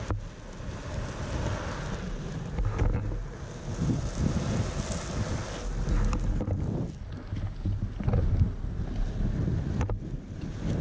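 Loaded Icarus longboard's wheels rolling over rough asphalt, a steady low rumble with a few brief knocks, and wind buffeting the action camera's microphone.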